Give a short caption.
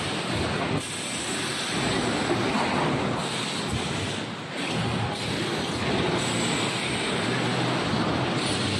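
Steady industrial noise from an automatic EPS 3D panel wire-mesh welding line running: a dense mechanical rush with hiss. It changes abruptly in character a few times.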